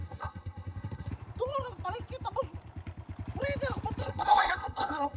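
Small single-cylinder four-stroke engine of a Honda underbone motorcycle idling steadily, a fast, even low putter.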